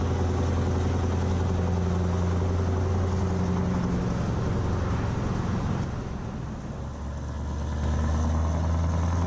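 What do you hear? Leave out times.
Scania R500's V8 diesel with open, straight-piped exhausts running under load, heard from inside the cab as a deep, steady drone.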